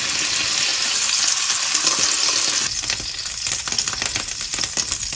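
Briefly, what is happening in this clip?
Thinly sliced beef sizzling on a hot grill pan.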